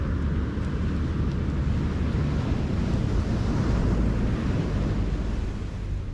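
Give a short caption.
Surf breaking and washing on a sandy beach, with wind buffeting the microphone as a steady low rumble.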